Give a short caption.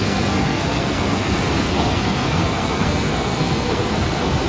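Fast-flowing river water rushing steadily and loudly.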